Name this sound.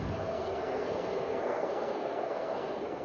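passenger train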